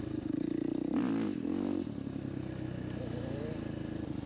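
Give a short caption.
A KTM enduro motorcycle's engine runs under throttle off-road.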